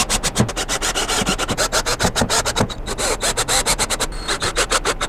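Cordless drill work driving pocket-hole screws into a wooden table frame, heard sped up: a rapid, uneven run of short clicks and scrapes, several a second.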